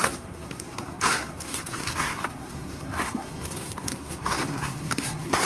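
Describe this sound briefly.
Red dirt being squeezed and crumbled by hand in a tub.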